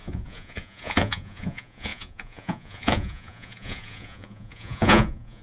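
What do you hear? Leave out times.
Irregular knocks, bumps and clunks of things being handled and shifted inside a small boat cabin.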